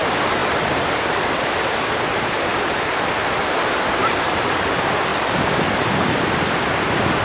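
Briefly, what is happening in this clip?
Ocean surf, a steady rush of waves breaking and washing in, with wind on the microphone.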